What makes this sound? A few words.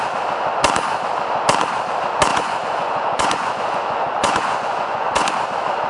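rifle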